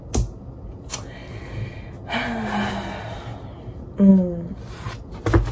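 A woman's long breathy sigh, falling slightly in pitch, followed by a short hum. A couple of light clicks come before the sigh, and low knocks come near the end.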